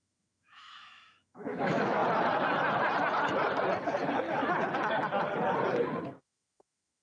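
A man's loud, heavily distorted vocal outburst, laughing and yelling, beginning about one and a half seconds in and lasting nearly five seconds, after a shorter burst a second earlier.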